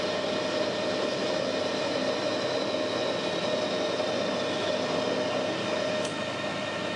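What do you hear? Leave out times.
Metal lathe running while a parting tool cuts a spacer off a mild steel bar.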